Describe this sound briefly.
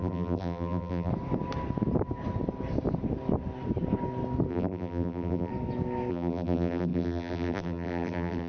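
Wind buffeting the microphone.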